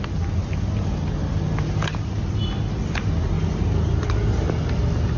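Steady low hum of a vehicle engine idling, with a few sharp plastic clicks as the new diesel fuel filter is pressed into its housing until it snaps into place.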